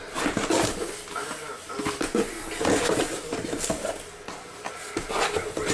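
Cardboard card boxes being pulled out of a cardboard shipping case and set down: scraping and rustling of cardboard on cardboard, with louder knocks about a half, two and a half and five and a half seconds in.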